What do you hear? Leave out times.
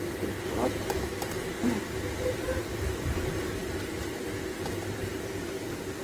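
A block of cheese grated on a metal four-sided box grater, a soft repeated scraping.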